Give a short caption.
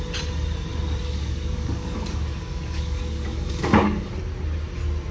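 Diesel engines of heavy construction machinery running steadily with a low rumble and a faint steady whine.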